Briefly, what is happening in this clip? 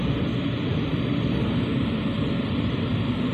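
Steady rushing noise of an automatic car wash's water spray hitting the car, heard from inside the car.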